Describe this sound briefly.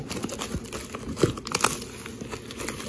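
A corrugated cardboard box being pulled open by hand: packing tape tearing from the flaps, with cardboard scraping, rustling and irregular knocks.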